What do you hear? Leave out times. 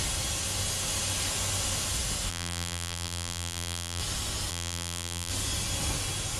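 Diesel tractor-trailer reversing slowly into a loading dock.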